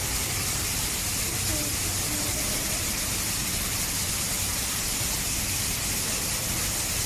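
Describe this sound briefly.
Steady background hiss with faint, distant voices now and then.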